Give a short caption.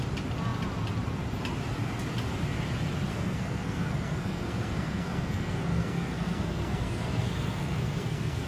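Steady low rumble of road traffic, with a few faint scattered clicks.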